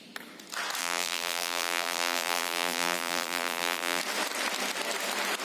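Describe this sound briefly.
Audience applauding: a couple of single claps.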